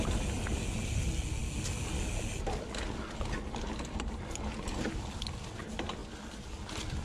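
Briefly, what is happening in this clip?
Mountain bike ride heard from the bike: the Hope Pro 4 rear hub's freewheel buzzes high whenever the rider coasts, in stretches broken off when pedalling resumes. Under it the tyres rumble over the dirt trail, with frequent clicks and rattles from the bike.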